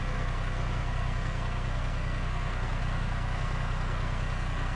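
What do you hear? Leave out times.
Compact tractor engine idling steadily, with a few sharp knocks.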